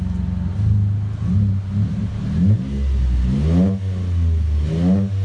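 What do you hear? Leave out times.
2017 Chevrolet Colorado's 3.6-litre V6 running through a Flo-Pro split dual performance exhaust.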